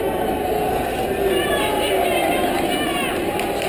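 Crowd of spectators talking at once in a gymnasium, a steady hubbub of many overlapping voices, with a few raised voices in the second half.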